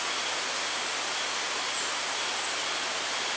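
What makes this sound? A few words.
flowing water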